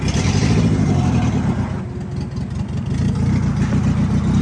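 Engine idling with a choppy, uneven lope that sounds cammed, a little quieter in the middle.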